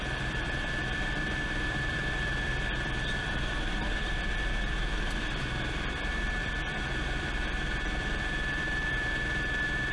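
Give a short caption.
Eurocopter EC120 Colibri helicopter in cruise flight, its Turbomeca Arrius turboshaft and rotors making a steady noise with a constant high whine.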